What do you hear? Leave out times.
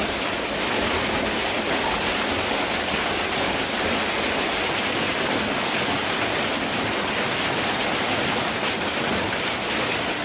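Hail and heavy rain pelting corrugated metal roofs and the ground: a dense, steady clatter of countless small impacts.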